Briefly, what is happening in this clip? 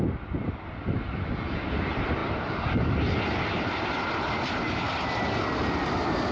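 Airbus A320 jet airliner's engines running as the aircraft passes.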